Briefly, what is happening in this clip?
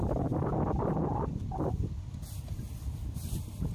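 Wind buffeting the microphone.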